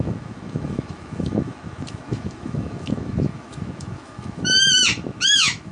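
Close-up chewing and mouth sounds of someone eating rice and fish curry by hand. About four and a half seconds in, an animal gives three loud, high calls in quick succession, each sliding steeply down in pitch.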